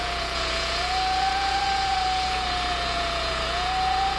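Heavy machinery running steadily, with a whining tone that rises quickly and then sinks slowly, repeating about every three seconds.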